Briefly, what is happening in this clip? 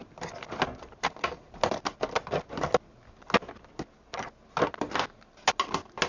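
Makeup compacts and palettes clacking against one another and against a clear acrylic drawer as they are set back in, a long run of irregular sharp clicks and knocks, some in quick clusters.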